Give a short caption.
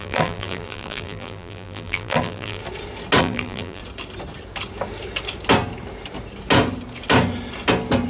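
Irregular sharp clicks and light taps of a screwdriver and a circuit breaker against a metal breaker panel as the breaker is seated and its wire terminal screws are worked.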